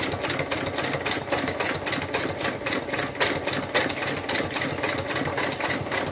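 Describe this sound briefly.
Sewing machine running at a steady speed during free-motion stitching, the needle going up and down in a fast, even clatter.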